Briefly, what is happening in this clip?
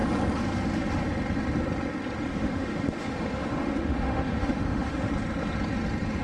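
A steady engine drone: an unchanging hum of many evenly pitched tones over a low rumble, with a couple of brief ticks.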